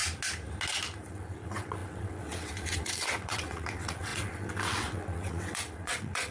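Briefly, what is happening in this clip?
Hollow plastic toy fruit and vegetable pieces clattering and knocking against each other, the plastic basket and the table as they are handled and set down: irregular sharp clicks and taps, some in quick clusters, over a steady low hum.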